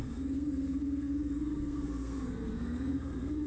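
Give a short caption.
Shrimp trawler's engine droning steadily.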